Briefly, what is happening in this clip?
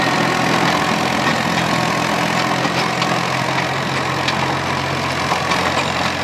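Old Universal tractor's diesel engine running steadily under load while it drives a rotavator slowly through the soil. It fades slightly as the tractor moves away.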